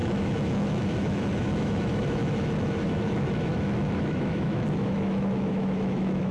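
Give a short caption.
Cabin noise inside a Boeing 737-800 descending toward landing: the steady drone of its CFM56 jet engines and the rushing airflow, loud and continuous.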